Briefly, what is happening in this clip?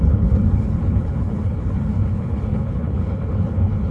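Car driving on a village road: steady low rumble of tyres and engine.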